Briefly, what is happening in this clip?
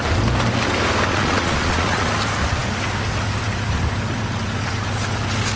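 Off-road truck engine running at low, steady revs under a loud rushing noise, with scattered knocks and clicks.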